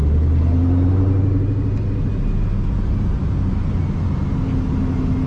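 Ford Mustang driving at a steady speed: a steady low engine drone mixed with road noise.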